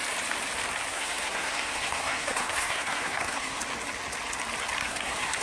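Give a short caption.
Bicycle tyres rolling along the rail trail with wind on the microphone while riding.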